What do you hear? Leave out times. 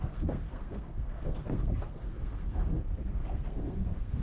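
Wind buffeting the microphone in a steady low rumble aboard a small boat at sea.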